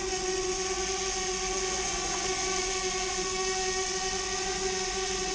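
DJI Spark quadcopter flying, its motors and propellers humming at a steady pitch with several tones at once.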